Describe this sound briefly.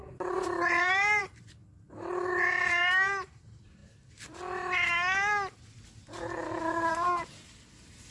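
A long-haired orange Persian-type cat meowing over and over.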